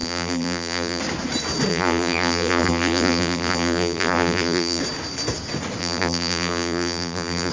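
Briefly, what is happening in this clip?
Domestic pigeons of local baladi stock cooing, several birds overlapping throughout, with scattered short clicks among them.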